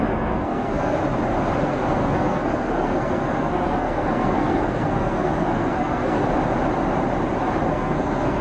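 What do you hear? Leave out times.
Steady cabin noise of a Boeing 777-300ER in flight: an even rush of air and engine drone.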